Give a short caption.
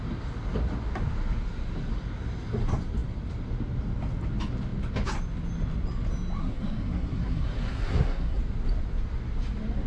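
Riding inside a moving bus: a steady low rumble of engine and road, with frequent short rattles and knocks from the bodywork.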